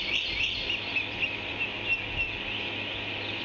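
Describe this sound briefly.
A dense chorus of rapid high chirps and calls from birds and frogs.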